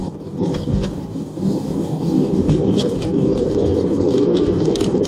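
Vehicle engine and road noise heard from inside the moving vehicle, getting louder from about one and a half seconds in, with scattered light clicks and scrapes.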